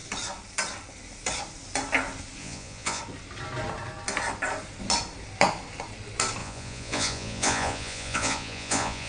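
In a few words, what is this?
stirring pan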